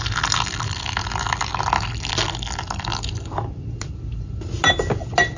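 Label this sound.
pouring water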